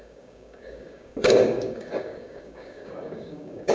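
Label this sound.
airsoft pistol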